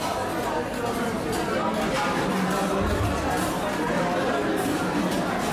ITÜ Architechture bldg survey, Cafeteria
sonic survey of 18 spaces in the Istanbul Technical University Architecture Faculty
6 March 2010